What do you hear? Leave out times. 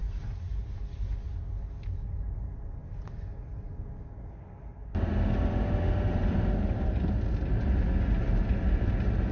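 Road noise inside a moving car, a steady low rumble that slowly eases off.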